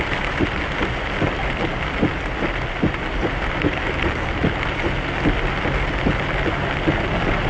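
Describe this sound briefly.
Rain striking a car's windshield and body, heard from inside the car: a steady hiss speckled with many small drop hits.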